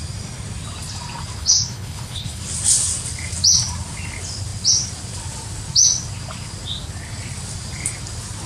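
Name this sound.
bird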